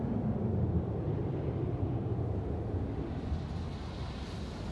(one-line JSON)
{"title": "Flughafen Berlin-Tegel (TXL), Flughafen Tegel, Berlin, Deutschland - Berlin. Flughafen Tegel – Überflug", "date": "2011-06-05 19:30:00", "description": "Standort: Wanderweg am westlichen Ende des Flughafens. Blick Richtung West.\nKurzbeschreibung: Jogger, Passagiermaschine, Fahrradfahrer.\nField Recording für die Publikation von Gerhard Paul, Ralph Schock (Hg.) (2013): Sound des Jahrhunderts. Geräusche, Töne, Stimmen - 1889 bis heute (Buch, DVD). Bonn: Bundeszentrale für politische Bildung. ISBN: 978-3-8389-7096-7", "latitude": "52.56", "longitude": "13.26", "timezone": "Europe/Berlin"}